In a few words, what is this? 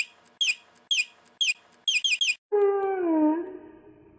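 voice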